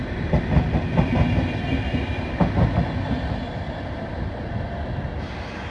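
Passenger coaches rolling past, their wheels clicking over the track in a quick uneven run during the first three seconds. The clicking then gives way to a fading rumble as the train draws away.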